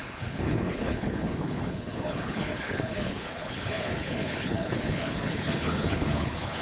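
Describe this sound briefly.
Radio-controlled model jet's turbine engine in flight: a steady rushing jet noise with a thin high whine that glides slowly in pitch, swelling and fading as the plane passes.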